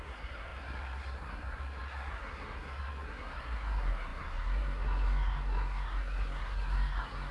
December Sunday morning on a street in a small rural town. Mostly traffic from the near main road, some chirping birds, and very quiet a few pedestrians talking and coughing in a distance.
Binaural recording, Soundman OKM II Klassik microphone with A3-XLR adapter and windshield, Zoom H6 recorder.
Wrist, Germany, 17 December 2017